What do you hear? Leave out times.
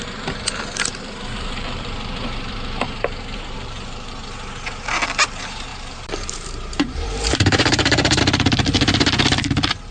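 Kia car's engine running steadily as its tyre presses onto a plastic child's helmet, with scattered clicks.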